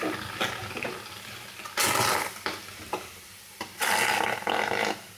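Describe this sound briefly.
Wet Bombay duck fish pieces dropped one by one into a very hot, dry kadai, hissing sharply as each piece lands.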